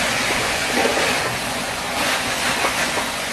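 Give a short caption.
Water spinach and chicken livers sizzling steadily in an aluminium wok.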